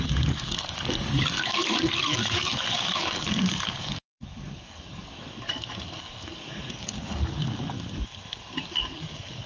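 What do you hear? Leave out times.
Whole spices, garlic and chopped onion sizzling in hot oil in an aluminium pot, with a steel ladle scraping and clinking against the pot as they are stirred.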